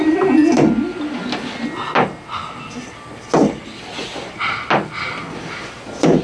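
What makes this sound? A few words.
human voice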